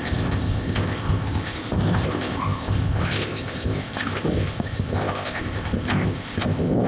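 Small family roller coaster train rolling along its steel track, a steady low rumble with sharp clacks about once a second.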